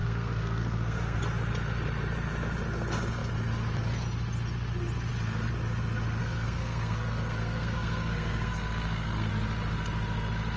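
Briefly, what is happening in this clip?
Small crawler bulldozer's diesel engine running steadily as the machine pushes soil, an even low drone without breaks.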